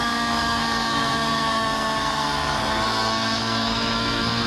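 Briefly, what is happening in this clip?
Raptor 50 Titan RC helicopter's two-stroke nitro glow engine running at a steady low pitch.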